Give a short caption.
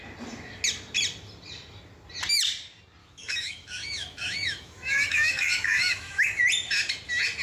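Young Indian ringneck parakeet calling in short high chirps and squawks.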